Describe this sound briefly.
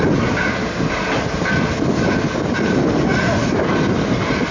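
Peppercorn A1 class 4-6-2 steam locomotive 60163 Tornado moving slowly along the rails, a steady low rumble.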